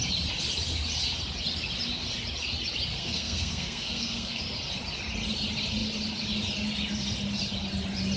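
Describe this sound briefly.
A large flock of birds roosting in a tree, all calling at once in a dense, unbroken chatter of chirps and squeals.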